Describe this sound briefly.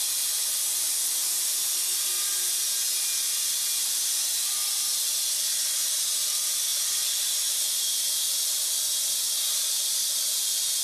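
Lynx EA bandsaw mill running along a log as its blade cuts: a loud, steady hiss.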